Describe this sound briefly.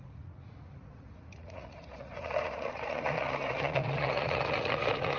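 Motorized toy dump truck's small electric motor whirring and its wheels rolling on asphalt, getting louder as it comes close.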